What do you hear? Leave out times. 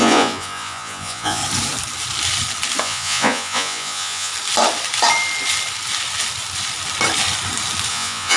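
Boiled rice stirred into fried cumin seeds in a hot metal kadai: a steady sizzle, with a metal ladle knocking and scraping against the pan many times.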